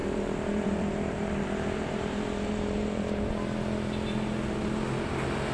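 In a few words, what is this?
vehicle engine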